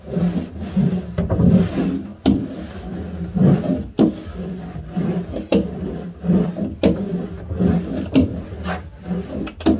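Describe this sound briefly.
A hand roller is worked back and forth over cork sheet freshly stuck to a wooden baseboard with contact adhesive, pressing it down to bond.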